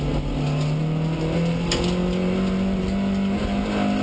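A 1400cc Mk2 Vauxhall Astra rally car's four-cylinder engine, heard from inside the cabin, running at high revs under full acceleration, its pitch climbing gradually and then holding. A single sharp click comes about two seconds in.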